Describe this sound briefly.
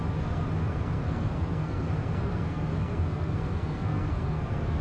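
Steady cockpit noise of a Beechcraft Premier 1A twin-turbofan business jet on final approach: a constant low hum of engines and airflow.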